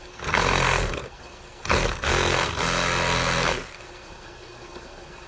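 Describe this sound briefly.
Reciprocating saw cutting into the plastic body of a small lawn mower fuel pump.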